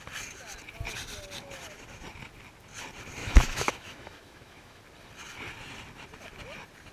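Camera being handled and jostled, with one sharp knock about three seconds in, over a steady background of surf and wind.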